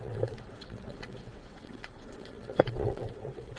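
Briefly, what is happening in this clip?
Muffled underwater sound through a camera's waterproof housing: low rumbling surges of moving water that swell a few times.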